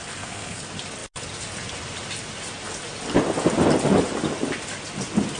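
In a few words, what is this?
thunderstorm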